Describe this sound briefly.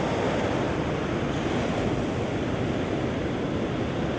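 Small waves breaking and washing up a sandy beach.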